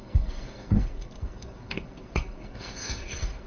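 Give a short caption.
A screwdriver tightening the heatsink screws on a Power Macintosh 9600 CPU card, and the card and its metal heatsink being handled: irregular small clicks and taps, a few louder knocks, and brief scraping now and then.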